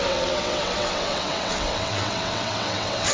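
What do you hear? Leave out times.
Steady machine hum with a wavering whine over it and a constant high whistle.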